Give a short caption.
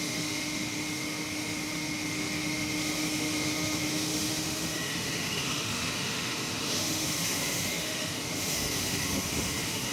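LP32 hydraulic wall saw running as its circular blade cuts a reinforced concrete beam: a loud, steady machine sound with several whining tones that drift slowly up and down in pitch.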